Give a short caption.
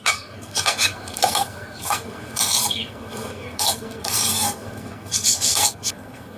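A spoon stirring thick semolina batter with chopped vegetables in a bowl, making irregular clinks and scrapes against the bowl.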